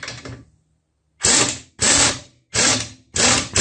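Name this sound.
impact wrench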